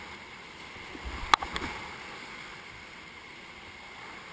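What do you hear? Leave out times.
Whitewater rapids rushing steadily around a kayak, with a few sharp knocks or splashes standing out.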